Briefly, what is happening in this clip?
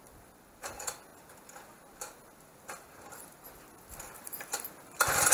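Vintage minibike's two-stroke engine being pull-started. There are a few light clicks.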